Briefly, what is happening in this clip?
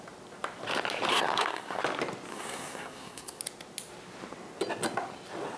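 Small metal clicks and taps as a T-handle hex key drives and tightens screws through an inside-diameter clamp into an aluminium fixture.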